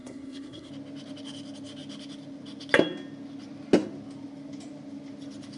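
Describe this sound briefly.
Knife cutting silver pomfret into pieces on a stainless steel plate: soft scraping with about ten sharp clinks as the blade or fish knocks the steel, some ringing briefly. A steady low hum runs underneath.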